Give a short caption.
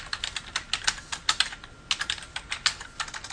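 Typing on a computer keyboard: runs of quick key clicks.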